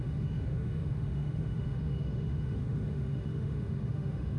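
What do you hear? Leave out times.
Cabin noise of a Boeing 737-700's CFM56-7B turbofan engines at takeoff thrust, heard from a window seat as the jet leaves the runway and climbs: a loud, steady, deep rumble that holds even throughout.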